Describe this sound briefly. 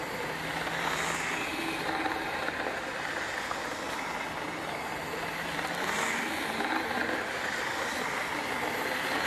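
LIMA H0-scale model DB class 218 diesel locomotive running around an oval of track, its electric motor and wheels making a steady whirring rattle.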